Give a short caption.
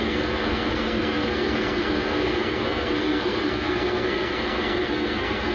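Steady mechanical hum with a few steady tones over a low rumble, like running machinery or a fan.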